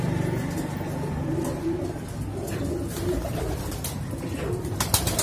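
Teddy pigeons cooing, a repeated low warbling, with a quick run of sharp clicks about four and a half seconds in.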